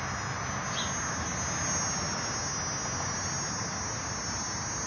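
Insects singing in one steady, high-pitched drone, with a low steady hum beneath it.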